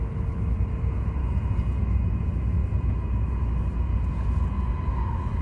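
Joetsu Shinkansen bullet train running at speed, heard from inside the passenger cabin: a steady low rumble of running noise with a faint, steady high tone over it.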